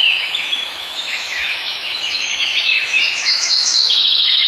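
Songbirds chirping and singing, with quick rising and falling notes and a fast trill near the end, over a faint steady hiss.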